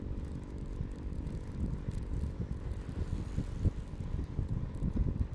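Wind buffeting the microphone of a cyclist riding uphill on a road, an uneven low noise with no other clear event.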